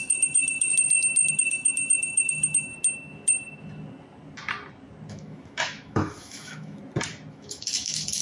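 Small hand bell rung rapidly, its clapper striking many times a second over a steady high ring, stopping a little over two and a half seconds in. A few light knocks follow, then near the end a loud rattling burst of dice being rolled on a table.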